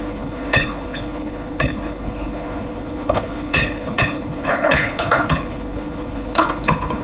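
A kitchen utensil knocking, clinking and scraping against a metal cooking pot as sticky risotto is scooped out into a bowl. It makes about ten sharp ringing knocks at irregular intervals over a steady faint hum.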